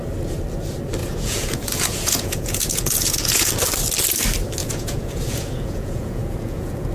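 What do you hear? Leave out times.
Stack of trading cards being handled and slid against one another.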